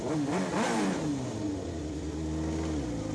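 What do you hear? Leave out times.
Suzuki sportbike engine running steadily.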